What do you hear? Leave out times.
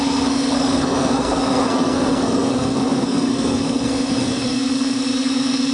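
Tricopter's electric motors and propellers buzzing at a steady pitch, heard from the onboard camera.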